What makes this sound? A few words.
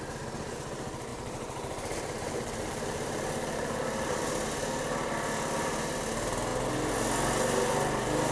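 grinding mill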